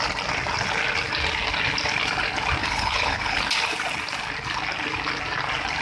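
Water trickling and lightly splashing in a flooded rice paddy, a steady even wash, with one sharp tap about three and a half seconds in.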